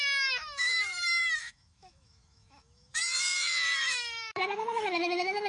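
A toddler crying in three wails that fall in pitch, with a short quiet pause between the second and third. Near the end, after a cut, a different steady, wavering pitched sound begins.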